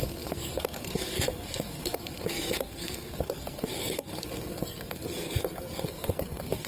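A handcycle rolling along the street, its chain and crank rattling in irregular clicks and knocks, several a second, over a steady rush of road and wind noise.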